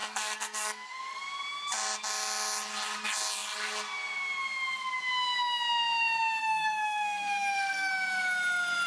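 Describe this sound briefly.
A distant siren rising and falling slowly.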